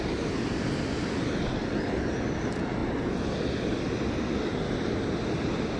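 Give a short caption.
Steady rush of moving water, unbroken and even.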